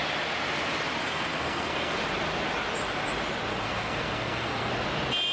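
Orion V city bus driving past close by: a steady rushing of diesel engine and tyres with a low engine tone, amid street traffic. A horn sounds near the end.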